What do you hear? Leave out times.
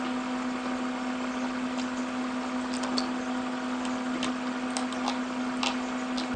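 A spoon stirring thick cornstarch-and-water oobleck in a glass bowl, giving a few faint clicks against the bowl, over a steady hum.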